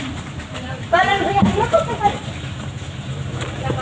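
A brief stretch of indistinct voices talking, with a single sharp click in the middle of it, over a faint steady low hum.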